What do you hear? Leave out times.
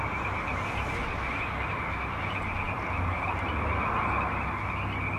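Steady, high-pitched chorus of calling frogs.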